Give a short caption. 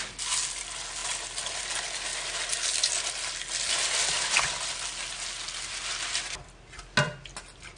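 Tap water running into a stainless steel sink as leafy greens are rinsed by hand in a metal colander, with splashing and clattering.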